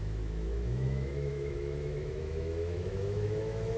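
An engine running, its pitch rising slowly and steadily.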